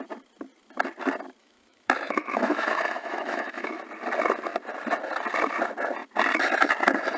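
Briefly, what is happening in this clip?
Muffled rubbing and water-movement noise recorded by a Polaroid Cube's own microphone from inside its sealed waterproof case while submerged. It comes in irregular bursts.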